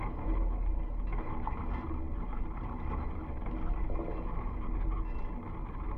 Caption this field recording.
small cemetery, fallen metallic cross, magnetic contact microphones